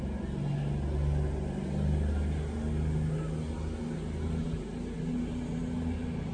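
CrossCountry Voyager diesel-electric multiple unit pulling out of the platform, its underfloor diesel engines running under power with a steady low drone.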